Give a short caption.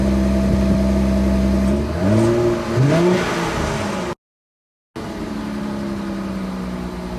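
Infiniti Q50S 3.0t's twin-turbo V6 idling on its stock muffled exhaust, recorded at the tailpipe.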